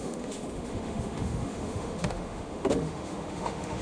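Motor cruiser under way: the steady low noise of the boat running through the water, with wind on the microphone. Two short knocks come a little past two seconds in and again near three seconds.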